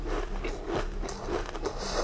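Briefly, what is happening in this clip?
Close-up biting and chewing of a frosty block of pink ice: a dense, continuous run of crunches and crackles, with a few louder bites along the way.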